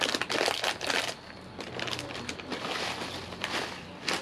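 Crinkly plastic snack bag being torn open and handled: a dense crackle in the first second or so, then softer rustling with a few sharper crinkles near the end.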